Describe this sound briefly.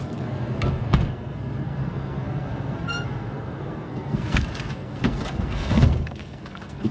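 Pieces of scrap aluminium and extruded alloy clattering and knocking as they are rummaged through in a metal bin: irregular knocks and rattles.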